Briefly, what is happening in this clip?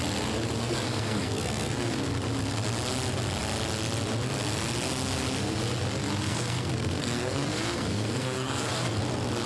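Engines of several compact demolition-derby vans and pickups revving hard together, their pitches rising and falling continuously.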